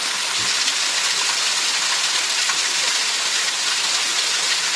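Small creek waterfall splashing down rocks into a pool: a steady, even rushing hiss.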